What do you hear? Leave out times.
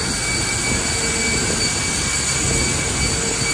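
Air conditioning pack of a parked Boeing 747-400ERF running on the ground: a steady, noisy rush with several steady whining tones through it.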